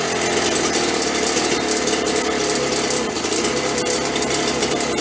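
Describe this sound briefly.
Ryobi BP42 backpack blower's two-stroke engine catching on a pull with the choke half off and running fast and steady.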